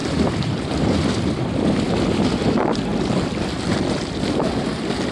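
Wind buffeting the microphone in uneven gusts, one louder puff about two and a half seconds in, over small waves lapping against a sloping concrete bank.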